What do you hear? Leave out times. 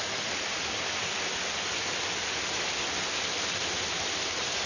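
Small waterfall pouring down a rock face and splashing into a shallow pool, making a steady rush of falling water.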